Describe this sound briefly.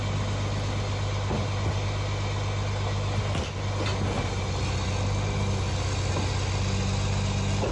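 Mack MR garbage truck's diesel engine idling steadily, while trash carts are tipped into the Heil rear-loader's hopper with repeated bangs and clatters.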